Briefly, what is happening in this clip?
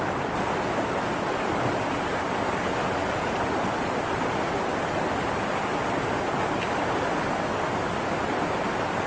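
Shallow, rocky river current running steadily: a constant, unbroken rush of flowing water.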